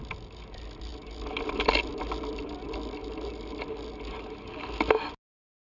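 Bicycle rolling over a bumpy dirt track, heard from the rider's camera: a steady rumble with wind on the microphone and rattling, with a few sharp knocks as it goes over bumps. The sound cuts off suddenly about five seconds in.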